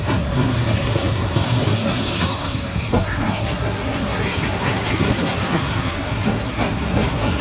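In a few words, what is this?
train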